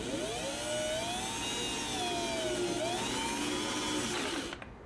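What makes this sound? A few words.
sewing machine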